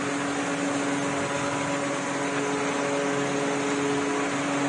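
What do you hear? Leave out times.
Steady hum and hiss of electric ventilation fans blowing air through a show cave, with several faint, even tones held throughout.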